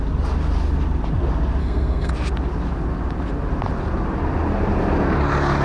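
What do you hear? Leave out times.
Street ambience with a steady low rumble.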